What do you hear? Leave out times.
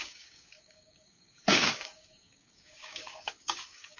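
A pole-mounted oil palm harvesting chisel (dodos) jabbed into the palm's frond bases, with dry fronds cracking, rustling and falling in about seven sudden bursts separated by quiet gaps.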